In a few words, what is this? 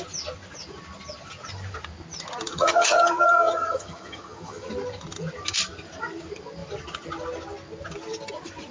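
rooster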